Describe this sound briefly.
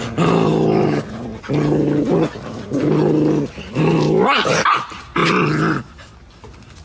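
Belgian Malinois puppies growling as they fight over a raw beef rib.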